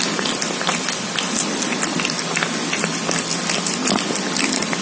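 Cat eating soft meat pâté: faint, irregular wet lapping and chewing smacks.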